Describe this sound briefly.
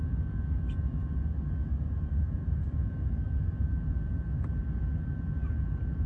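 Airbus A380's Rolls-Royce Trent 900 jet engines running steadily: a deep rumble under a steady high whine.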